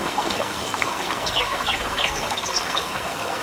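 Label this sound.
ambience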